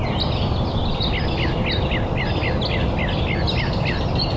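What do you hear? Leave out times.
Small birds chirping many times over a low, steady background hum.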